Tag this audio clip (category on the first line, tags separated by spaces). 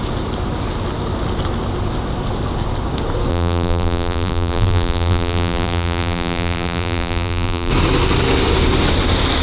Sound effects > Vehicles
bus transportation vehicle